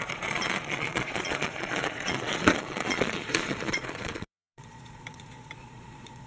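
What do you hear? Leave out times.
Toy vehicle being rolled across a plastic road layout.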